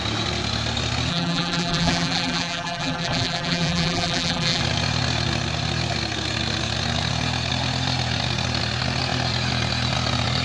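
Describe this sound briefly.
Swaraj 744 tractor's three-cylinder diesel engine running steadily under load, pulling a rotavator through a flooded paddy field.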